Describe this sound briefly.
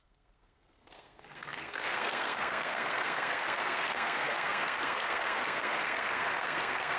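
Audience applauding.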